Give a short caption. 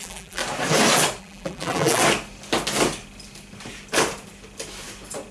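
Cardboard box being opened.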